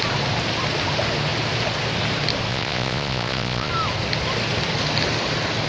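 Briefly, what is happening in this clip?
Small waves washing onto a sandy shore, a steady hiss of surf.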